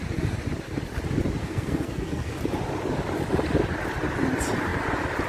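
Wind buffeting the phone's microphone in uneven, gusty low rumbles.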